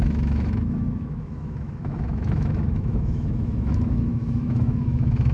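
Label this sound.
car engine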